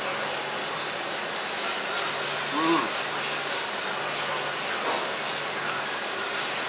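A man eating noodles: a short slurp right at the start, then a steady background hum and hiss, with a brief voiced "mm" about two and a half seconds in.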